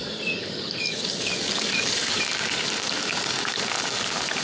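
Hot oil sizzling and crackling in a kadai. The frying gets louder and fuller about a second in and stays that way while a wet paste is tipped into the oil.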